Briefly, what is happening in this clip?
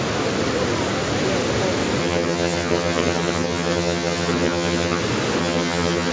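Steady rush of a river tumbling over rocky cascades and a waterfall.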